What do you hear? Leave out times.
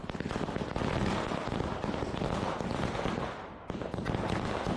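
A long string of firecrackers going off in a rapid, continuous volley of sharp bangs.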